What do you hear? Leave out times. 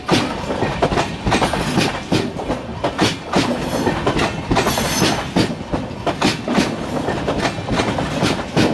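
Passenger coaches of an express train rolling past, their wheels clattering over the rail joints in a quick, uneven run of clicks.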